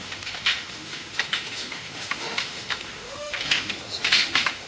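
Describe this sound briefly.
Many eskrima sticks swung together in a group drill: a busy, irregular run of quick swishes and sharp clacks.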